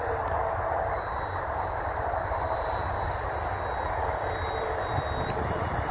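Electric ducted fan of a Freewing F-22 RC jet in flight: a steady rushing with a thin high whine over it. The whine drops in pitch about a second in and climbs back near the end.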